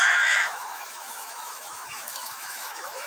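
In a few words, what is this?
bird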